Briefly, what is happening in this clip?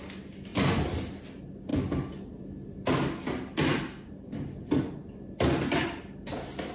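Groceries being put away in a refrigerator: a string of about ten knocks and clunks from the fridge door and packages set on its shelves.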